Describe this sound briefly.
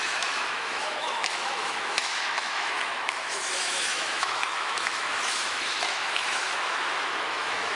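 Ice hockey practice on an indoor rink: a steady wash of skate blades on the ice and players' voices, with frequent short sharp clacks of sticks and pucks and pucks striking the boards, ringing in the large hall.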